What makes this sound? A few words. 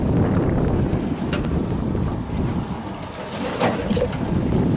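wind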